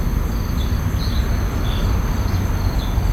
Beitou, Taipei - Early in the morning
Early in the morning, Sony PCM D50 + Soundman OKM II
北投區, 台北市 (Taipei City), 中華民國, 23 June 2012, 04:34